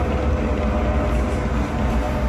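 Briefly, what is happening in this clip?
Model train running: a steady low rumble with a faint hum as a string of model hopper cars rolls slowly along the track.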